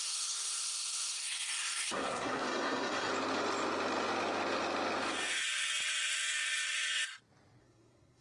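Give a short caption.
Milling machine spindle running and drilling holes in a metal disc. The noise comes in several loud stretches, with a steady motor whine in some of them and short quieter gaps between.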